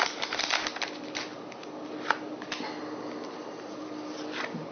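A stack of Pokémon trading cards and their foil booster wrapper being handled: busy rustling for about the first second and a half, then a few light clicks as the cards are slid against each other.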